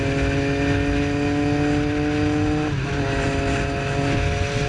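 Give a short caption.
Triumph Street Triple's 675 cc three-cylinder engine on the move.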